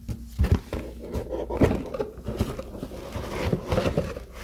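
Cardboard box and paper packaging being handled: irregular rustling, scraping and soft knocks as the contents are taken out of the box.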